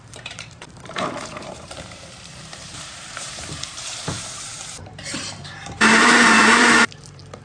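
Butter and oil sizzling in a ceramic pot, then a spatula stirring sliced mushrooms. About five and a half seconds in, a hand blender runs loudly for about a second, a steady motor hum, puréeing the soup.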